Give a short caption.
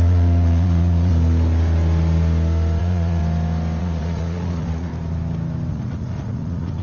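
A motor vehicle's engine running steadily with a loud low drone, and a higher whine that wavers up and down in pitch.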